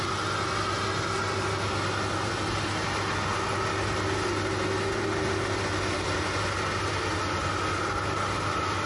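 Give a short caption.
Maxxi Bimo rice combine harvester's engine running at a steady, unchanging drone.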